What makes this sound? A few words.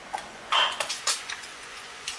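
cooking spray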